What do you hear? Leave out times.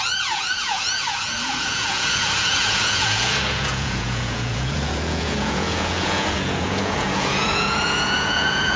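London Ambulance Service sirens alternating between a slow wail that rises and falls and a fast yelp, with the ambulance's engine rumble and traffic noise in the gaps between.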